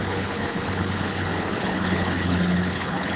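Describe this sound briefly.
Kubota DC-70 combine harvester running steadily while harvesting.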